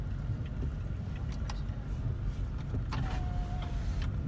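Parked car idling, heard from inside the cabin as a steady low rumble, with a few light clicks and a brief faint hum about three seconds in.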